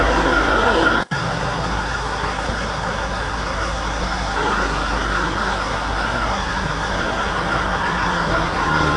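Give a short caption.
Small engine of a homemade mini tractor running steadily while driving a rotary snowblower.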